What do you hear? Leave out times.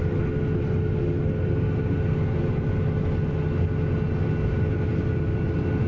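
Steady cabin noise inside a moving Mitsubishi-engined medium coach bus: a constant drone of engine and road noise with a few unchanging hum tones.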